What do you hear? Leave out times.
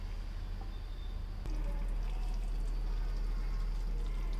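Water poured from a steel tumbler onto cashews, coconut and poppy seeds in a mixer-grinder jar.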